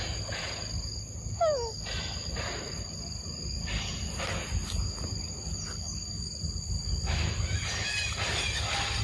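A macaque eating mango, with soft, repeated wet chewing and biting noises, over a steady high-pitched insect drone. About one and a half seconds in comes one short, sharp squeak that falls quickly in pitch, the loudest sound here.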